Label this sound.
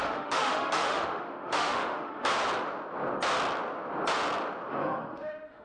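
gunshot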